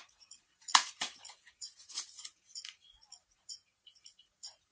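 Crinkling and clicking of a McDonald's toy's clear plastic wrapper and takeout packaging being handled, with a few sharp clicks about a second in.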